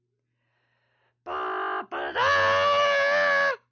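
A loud, long shout from a voice, held at one steady pitch: a short burst about one and a half seconds in, then a longer, louder cry of about a second and a half that cuts off sharply.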